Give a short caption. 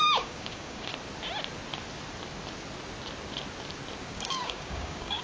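Very young calico kitten mewing.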